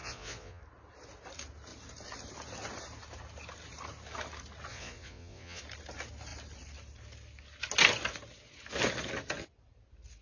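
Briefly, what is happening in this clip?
Irregular rustling and scraping.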